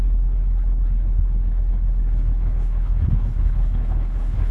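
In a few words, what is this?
car engine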